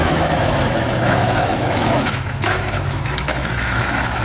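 Skateboard wheels rolling over rough asphalt in a steady low rumble, with a few sharp knocks of the board about two and a half to three and a half seconds in.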